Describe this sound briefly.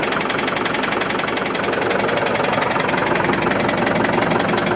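1977 SAME Saturno 80 4WD tractor's air-cooled four-cylinder diesel engine idling steadily, heard close up.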